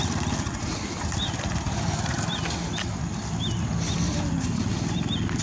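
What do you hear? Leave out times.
Footsteps in sandals on a concrete path.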